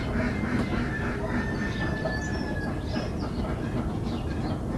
Plas Bodfa, Ynys Mon, Cymru - Sounds from Plas Bodfa garden.
Three recordings taken at Plas Bodfa. The first two are recorded in the front garden and are of birds and the wind in the bushes, the sea ( and possibly traffic ) in the backround; the third is recorded in the kitchen garden.
Tascam DR 05X, edited in Audacity.